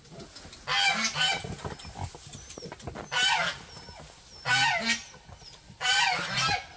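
Wild boar piglet squealing: four harsh, shrill squeals, each under a second long, spaced a second or two apart.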